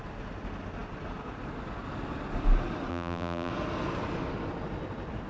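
Street traffic heard from an apartment, with one vehicle passing by, its sound swelling and fading over a few seconds. A brief low thump about two and a half seconds in is the loudest moment.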